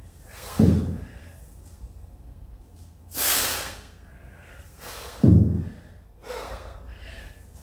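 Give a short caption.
Heavy, rhythmic breathing of a man working through a kettlebell swing-and-snatch set.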